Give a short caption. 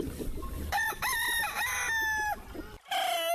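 Roosters crowing, three crows in succession from different birds.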